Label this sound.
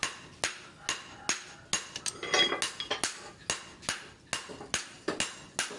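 forging hammer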